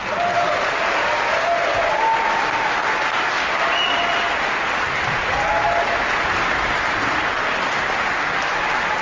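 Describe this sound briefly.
Applause with a few cheering voices right after a string orchestra's final chord.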